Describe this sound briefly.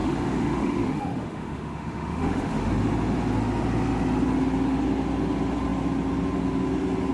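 Hidromek 102B backhoe loader's diesel engine working hard, rising and dropping back several times as it scoops and loads soil.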